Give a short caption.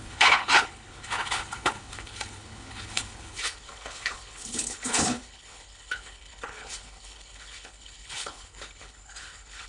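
Handheld angle grinder with a thin cutting disc grinding the edge of a ceramic floor tile: a loud, steady high whine over gritty noise, with brief changes as the disc is pressed and eased.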